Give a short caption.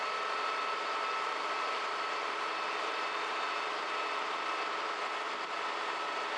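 Fire apparatus engine and pump running steadily at a fire scene, a constant mechanical drone with a steady high whine over it.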